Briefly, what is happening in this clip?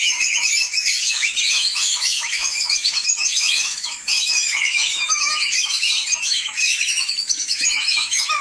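A flock of small aviary parrots, lovebirds and budgerigars, chirping and chattering continuously in a dense, high-pitched chorus, with a few short, lower squawks scattered through it.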